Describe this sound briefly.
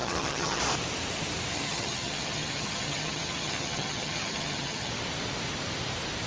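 Steady rush of falling water from a tall waterfall and its stream, an even hiss-like noise.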